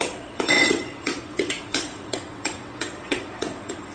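Metal spoon tapping on an eggshell to crack it: a run of light clicks about three a second, with one louder, briefly ringing clink just under a second in.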